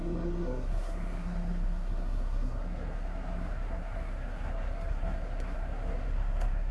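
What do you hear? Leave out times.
CAT TL943 telehandler's diesel engine running steadily while the wheels are steered.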